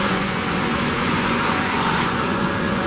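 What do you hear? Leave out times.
Level crossing warning signal sounding two tones that alternate steadily, high and low, over the noise of road traffic held at the crossing.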